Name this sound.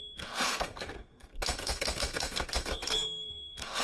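typewriter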